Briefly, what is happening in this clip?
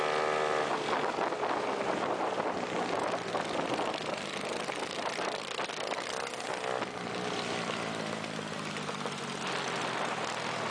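Small minibike engines running hard at high revs, their pitch holding and shifting as the bikes race.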